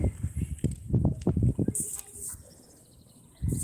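Low, indistinct talking outdoors, with two short hissing scuffs, one about halfway through and one near the end.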